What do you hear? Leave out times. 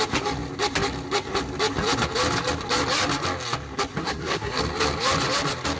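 Lamborghini Aventador SV's naturally aspirated V12 being revved repeatedly from standstill.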